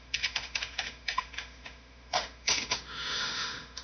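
Typing on a computer keyboard: a run of light, irregular key clicks, with two louder key presses about two and a half seconds in, followed by a brief soft rushing noise near the end.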